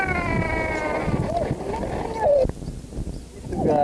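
A young child's high voice making long, drawn-out wordless calls: a held, slowly falling tone at the start, then a shorter, louder falling cry about halfway through.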